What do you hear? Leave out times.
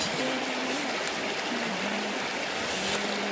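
Shallow stream flowing and rippling, a steady rush of water.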